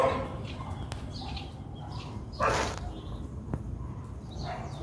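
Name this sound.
dog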